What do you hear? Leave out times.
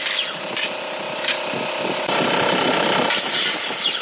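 Handheld angle grinder with a sanding disc sanding the wooden slats of a cradle panel: a motor whine that dips and rises in pitch.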